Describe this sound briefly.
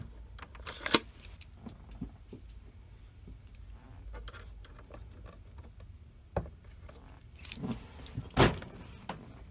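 A small flathead screwdriver prying and scraping at a metal E-clip on the front print head guide bar of a Star SP700 printer: scattered light metallic clicks and short scrapes, over a low steady hum.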